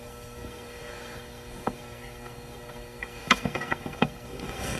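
A few faint clicks of a small metal bolt being handled and fitted to a transducer mounting bracket, over a steady electrical hum.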